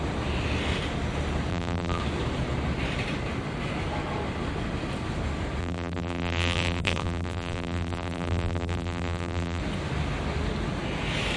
Nan'an, Chongqing, Chiny - Chongqing City Orchestra
Chongqing City Orchestra. River Yangtze, barge, planes, construction site and many many sounds.
Binaural - Olympus LS-100
Chongqing Shi, China